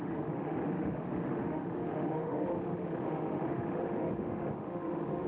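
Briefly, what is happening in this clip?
Nine BAE Hawk T1 jets of the Red Arrows, each with a single Adour turbofan, flying over in close formation.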